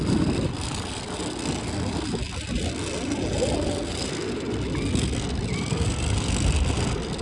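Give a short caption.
12-volt Yamaha 700R ride-on toy ATV driving over asphalt.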